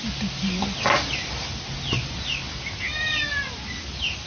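A cat meows once, a drawn-out call about three seconds in, with a few short high chirps around it. A single sharp knock comes about a second in.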